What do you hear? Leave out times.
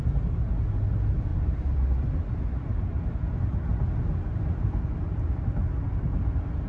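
Inside the cabin of a 2008 Chevrolet Corvette cruising at about 60 mph: the V8 drones steadily at low revs, mixed with tyre and road noise.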